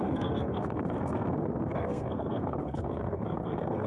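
Car air conditioner blowing: a loud, steady rushing noise inside the cabin.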